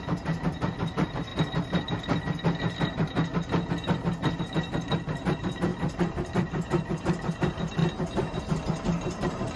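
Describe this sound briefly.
The 150 Case steam traction engine working under load as it pulls a gang plow, its exhaust chuffing in a fast, even beat.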